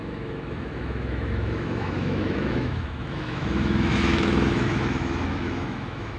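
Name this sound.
vehicle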